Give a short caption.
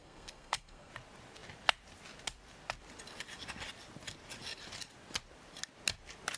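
Twigs of a small sapling being cut and snapped by hand: a run of sharp, irregular clicks.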